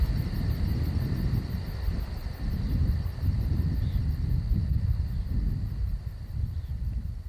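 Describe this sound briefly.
Crickets chirping in a steady chorus with a fast, even pulse.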